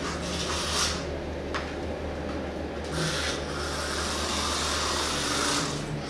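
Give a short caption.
A cat playing with a toy: rubbing and scratching noises in several bursts.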